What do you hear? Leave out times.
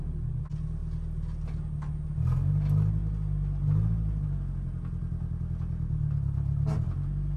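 An old SUV's engine running under load and being revved up and down, heard from inside the vehicle's rear cargo area, with a few sharp knocks and clatter. It is straining to move a dead car that has no working rear axle.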